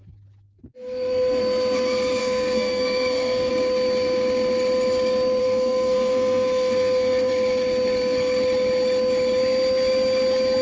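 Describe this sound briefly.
Light scattered taps and scrapes of a green ash bowl blank being handled and marked out with dividers.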